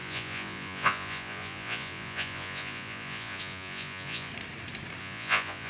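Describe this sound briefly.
Whole yellowtail scad frying in shallow oil in a metal wok.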